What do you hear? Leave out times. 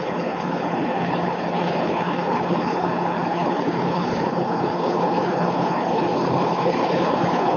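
Massey Ferguson 7360 PL Beta Paralevel combine harvester running steadily while harvesting, a continuous engine and threshing drone with a steady hum.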